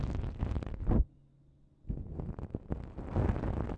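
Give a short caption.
An ear-cleaning stick rubbing and scratching in an ear-shaped binaural microphone.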